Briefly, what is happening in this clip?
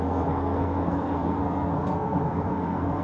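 Bus interior while riding.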